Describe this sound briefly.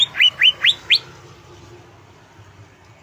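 Greater green leafbird (cucak ijo) singing in bouts of rapid, sharp repeated notes.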